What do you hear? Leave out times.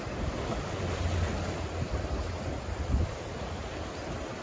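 Ocean surf washing against the shore in a continuous rushing wash, with low rumbles of wind buffeting the microphone now and then.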